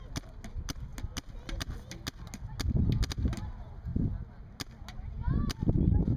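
Empire Axe electropneumatic paintball marker firing on compressed air. Sharp single shots come in uneven strings, at times three or four a second, with short pauses between bursts.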